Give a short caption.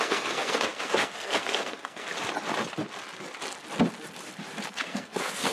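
Rustling and clatter of harvested milkfish being handled and packed: crinkling plastic bags and boxes and crates knocked about in a steady run of small knocks.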